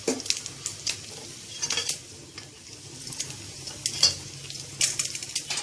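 Tempering spices (mustard seeds, cumin, dried red chillies, chana dal and urad dal) sizzling in hot oil in a kadai, with scattered sharp clicks and taps throughout.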